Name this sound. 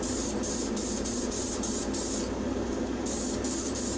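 spray can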